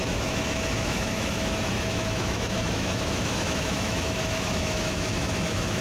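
Steady whirring hum of electric locomotives standing at rest, with a thin steady whine.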